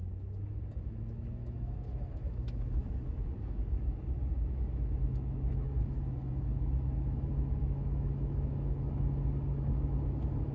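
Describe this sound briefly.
Ford Crown Victoria's V8 engine and road noise from inside the cabin as the car pulls out onto the road and accelerates.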